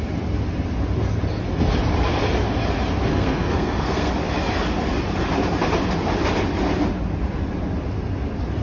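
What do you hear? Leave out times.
Cairo Metro Line 1 Alstom 1981-stock (5700 series) train running at speed, heard from inside the carriage: a steady low rumble with the clickety-clack of wheels on rail joints.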